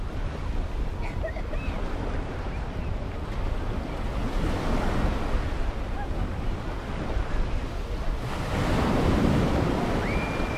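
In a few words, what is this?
ocean waves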